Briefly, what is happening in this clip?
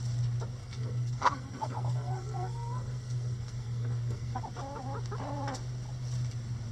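Hens clucking in several short bouts as they peck at a hanging cabbage.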